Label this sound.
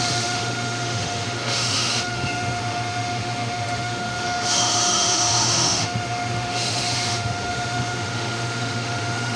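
cordless drill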